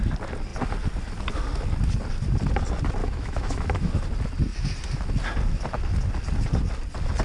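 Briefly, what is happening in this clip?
Mountain bike riding fast down a rough trail: a steady rumble of tyres on the ground with rapid clattering and rattling as the bike takes the bumps.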